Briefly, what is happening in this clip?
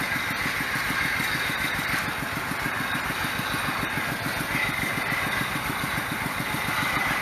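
The engine of a water-well drilling rig runs steadily as the rig drills, with a fast, even pulsing.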